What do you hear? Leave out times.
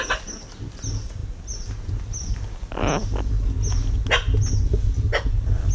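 An Amazon parrot right at the microphone.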